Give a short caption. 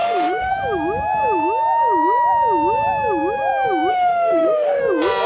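Several fire engine sirens sounding together in protest.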